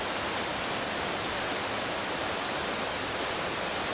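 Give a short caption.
Whitewater rapids of a mountain river, rushing steadily.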